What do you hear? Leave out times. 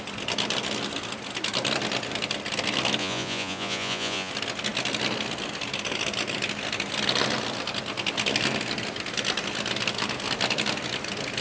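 A boat engine running steadily at idle with a fast, even mechanical clatter over a low hum.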